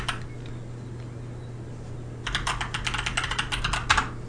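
Typing on a computer keyboard: a short run of keystrokes at the start, then a longer run of quick keystrokes from about two and a half to four seconds in, over a faint steady low hum.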